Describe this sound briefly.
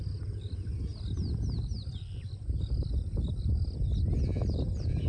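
Birds calling in quick, falling chirps over a steady high insect drone.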